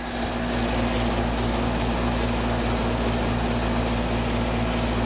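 A 2003 Bryant 3-ton R-22 central air-conditioner condensing unit running steadily: the outdoor condenser fan's air rush over the low, even hum of its Bristol reciprocating compressor.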